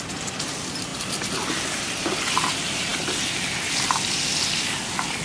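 Cubed potatoes, aubergine and peas sizzling in oil and spice masala in a kadai, turned over with a silicone spatula, with a few light scrapes from the stirring.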